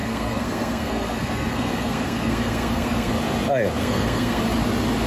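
Steady hum of running air-conditioning machinery, with a constant low tone.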